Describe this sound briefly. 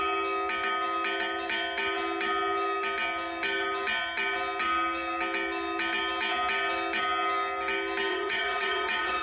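Church bells chimed in a rapid repique.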